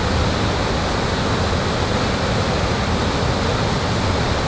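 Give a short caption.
Kivach waterfall on the Suna River, white water rushing steadily over rock ledges.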